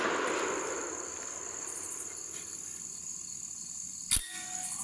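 The report of a Beretta 1301 Tactical 12-gauge shotgun, fired with a 3-inch turkey load, rolls away and fades over about the first second. Insects trill steadily and high throughout. About four seconds in comes one sharp bang.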